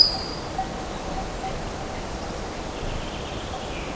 Zatolmin, Tolmin, Slovenia - Source of river Tolminka
In 2022 we have a severe drought. So no rain no water. Birds, stream in the distance and cow bell.
Lom Uši Pro, MixPre II